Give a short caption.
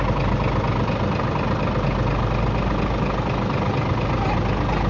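Scania R truck's diesel engine idling steadily.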